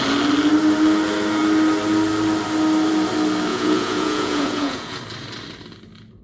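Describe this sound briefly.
Personal bullet-style blender, its empty cup pressed onto the motor base, running in separate runs.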